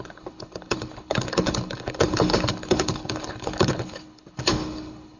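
Computer keyboard typing: a quick, uneven run of key clicks lasting about five seconds, ending with one sharper click, then stopping.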